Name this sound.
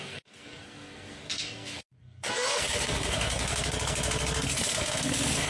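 jetter engine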